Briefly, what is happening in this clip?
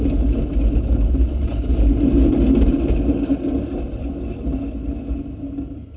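Railroad speeder (track motorcar) running along the rails.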